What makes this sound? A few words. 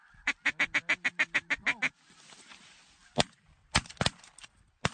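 duck call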